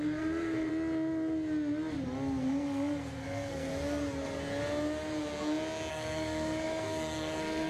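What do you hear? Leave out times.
Honda CBR600's inline-four engine held at high revs during a burnout, the rear tyre spinning against the asphalt.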